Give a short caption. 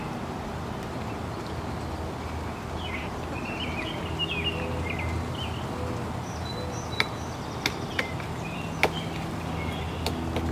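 Pileated woodpecker hammering its bill into a decaying tree limb.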